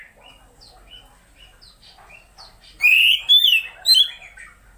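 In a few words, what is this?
magpie-robin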